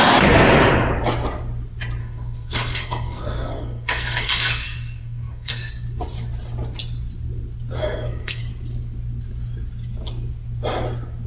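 A 2014 PSE Dominator compound bow being shot: a sharp crack as the string is released, running straight into the arrow's strike on the target and ringing down over about a second. After it come a few faint clicks and rattles.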